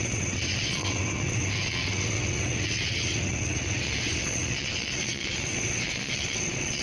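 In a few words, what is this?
insects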